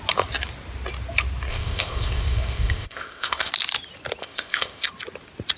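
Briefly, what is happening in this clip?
A person chewing and crunching roasted small bird, with irregular crackly bites of bone and crisp skin.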